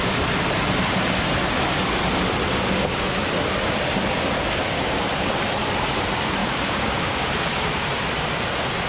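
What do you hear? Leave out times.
Cascading water rushing steadily: an even, unbroken roar of water.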